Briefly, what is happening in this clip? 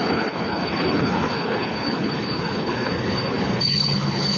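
Steady, engine-like drone mixed with rushing noise, with a faint high whine throughout.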